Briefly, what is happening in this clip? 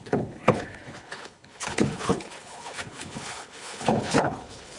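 A puffy jacket and a handheld camera rubbing and scraping against rough stone as someone squeezes through a small opening in a stone wall.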